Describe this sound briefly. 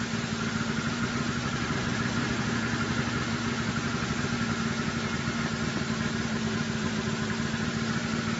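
2003 Arctic Cat 600 EFI snowmobile's two-stroke twin idling steadily and faintly.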